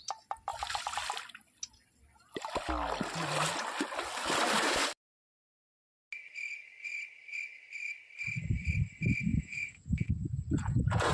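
Pond water splashing in bursts as a person wades in and throws water with his hands; the loudest splash comes near the end. In the middle the sound cuts out, then a high pulsing tone of about two or three pulses a second plays for a few seconds over low, irregular thumps.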